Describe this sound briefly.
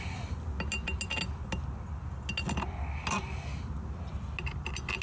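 Irregular light metallic clinks and taps of small metal parts and hand tools being handled while refitting parts on a pump, over a steady low rumble.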